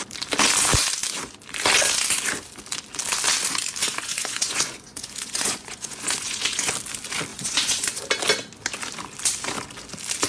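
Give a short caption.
Thick white slime squeezed and folded by hand, giving dense crackling and popping as trapped air pockets burst.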